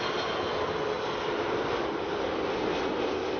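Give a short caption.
Airbus A330-300's twin General Electric CF6-80E1 turbofans on landing approach: a steady, loud jet roar with a thin high-pitched whine that wavers slightly.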